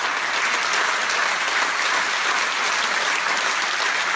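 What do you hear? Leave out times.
Concert-hall audience applauding steadily and densely.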